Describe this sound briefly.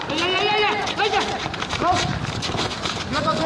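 Several men shouting and calling out to each other while playing football outdoors. The calls are short and scattered.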